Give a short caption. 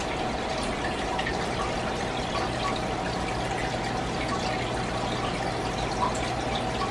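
Fish aquarium water trickling and dripping steadily, with small drips scattered through it, over a low steady hum.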